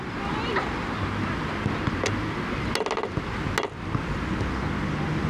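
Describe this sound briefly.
Outdoor football-pitch background with faint voices, broken by two quick runs of sharp clicks.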